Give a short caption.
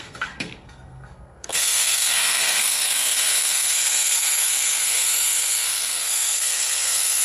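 Plasma cutter cutting steel, a loud, steady hiss of the torch's air and arc.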